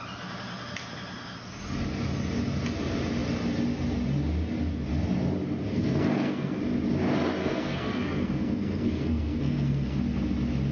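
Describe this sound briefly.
Carbureted LS 327 cubic-inch V8 crate engine running on an engine dyno, idling steadily around 1000 rpm.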